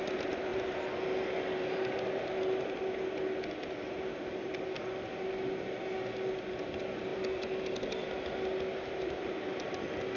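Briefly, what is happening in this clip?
Large-scale model train rolling along the track, its wheels making a steady running noise close up from a camera riding on the train.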